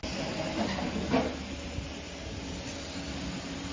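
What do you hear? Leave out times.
Scania R tractor unit's diesel engine idling steadily.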